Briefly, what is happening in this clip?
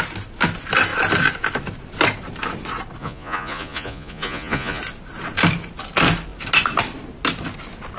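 The Acer Extensa EX2519 laptop's motherboard being fitted by hand into its plastic base: irregular clicks, taps and scraping of the board against the plastic.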